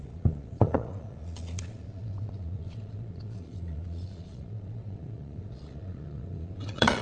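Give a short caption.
Bowls and spatulas knocking against each other while dough is scraped between them.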